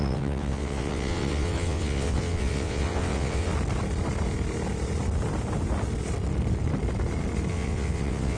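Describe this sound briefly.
Motorcycle engine running steadily under way, with heavy wind rumble on the microphone.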